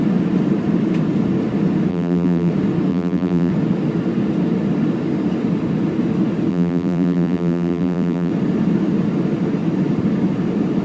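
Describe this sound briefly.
Steady cabin noise of an Airbus A320 descending on final approach: engine and airflow rumble heard from a window seat behind the wing, with a faint steady hum above it.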